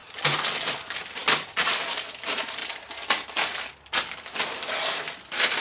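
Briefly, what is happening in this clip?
Sealed plastic bags of LEGO pieces being picked up, shuffled and set down on a table: the plastic crinkles and the loose bricks inside rattle and clink in a string of irregular bursts.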